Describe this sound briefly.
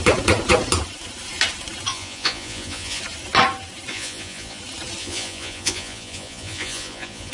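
Diced ham and onion sizzling in a frying pan as thick cream sauce is spooned in from a jar and stirred.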